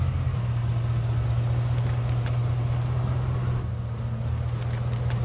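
Truck engine running at a steady low idle as the truck rolls slowly on asphalt, with a few faint sharp clicks.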